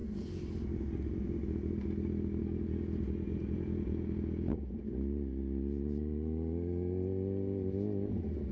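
Kawasaki Z1000's inline-four engine running as the motorcycle rolls through a turn, then a sharp click about four and a half seconds in and the engine accelerating, its pitch rising for a few seconds before easing off near the end.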